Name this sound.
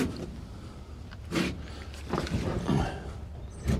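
light switch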